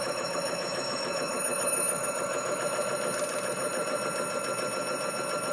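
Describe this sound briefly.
Semi-automatic tape winding machine (AT-080) running, its rotating tape head giving a steady high-pitched ringing whine as it wraps tape around a wire harness.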